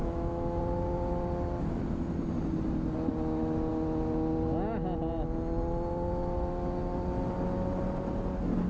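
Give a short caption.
Kawasaki Z900's inline-four engine running under way on the road, its note rising and falling several times as the throttle is opened and eased.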